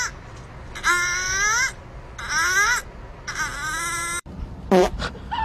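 A kitten meowing: four drawn-out meows, then a shorter, louder one sliding down in pitch about five seconds in.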